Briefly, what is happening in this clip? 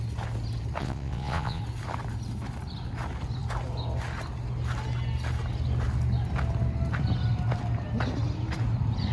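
A flock of sheep on the move.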